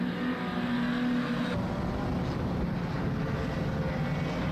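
Engines of classic saloon stock cars running as they lap the oval, a steady engine note that changes abruptly about two seconds in.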